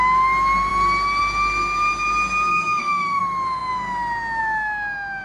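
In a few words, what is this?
fire truck siren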